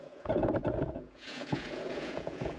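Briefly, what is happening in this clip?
Handling noise from the camera being turned around.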